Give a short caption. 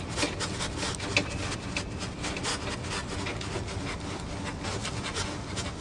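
Raccoons scratching and rummaging: a continuous scratchy rustling made of many rapid clicks.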